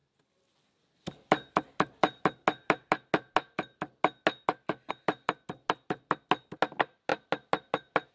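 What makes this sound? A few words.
knife chopping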